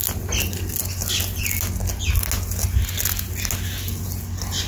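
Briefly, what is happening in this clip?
A sulphur-crested cockatoo biting and crunching a cracker biscuit held in its foot.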